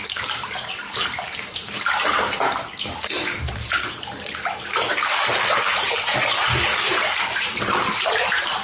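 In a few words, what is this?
water splashing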